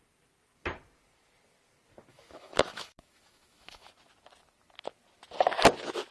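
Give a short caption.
Handling noise from the recording phone as it is moved about and set down on a table: a few sharp knocks.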